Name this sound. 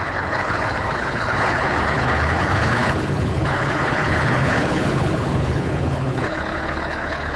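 engine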